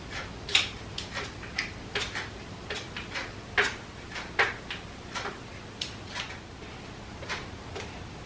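Metal box grater scraping as a block is rubbed down its blades, about two short, faint rasping strokes a second, slightly uneven.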